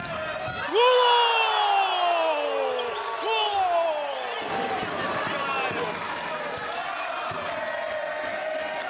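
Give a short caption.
Futsal being played in a large, echoing sports hall: the ball being kicked and bouncing on the wooden court, with shouts from players and bench.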